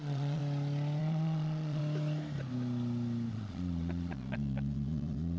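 Mazda B2600 pickup's four-cylinder engine revving under heavy load as the truck churns through deep mud. The engine note sags a few times and climbs again near the end, with a few sharp clicks a little after the middle.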